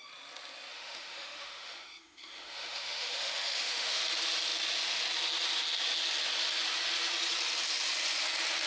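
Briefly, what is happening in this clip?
The small electric motors and gear drives of an H0-scale battery-powered rail car (two NWSL Stanton drives) running along the track under remote throttle. At the slower settings there is a steady high whine.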